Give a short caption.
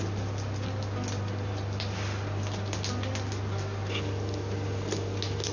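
Hands pinching and pressing soft yeast dough on a parchment-lined baking tray.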